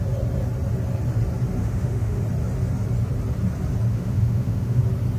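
Steady deep rumbling drone with a faint held tone above it, unchanging throughout: an ambient 'sound of space' track, electromagnetic emissions converted into audible sound.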